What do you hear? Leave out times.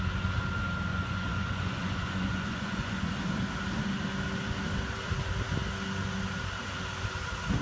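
Small farm tractor's diesel engine running steadily while it pulls a mini round baler through cut grass, with a steady high whine alongside.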